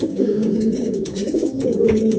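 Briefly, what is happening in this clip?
Several racing pigeons cooing at once: many low, overlapping coos, with faint scattered clicks through them.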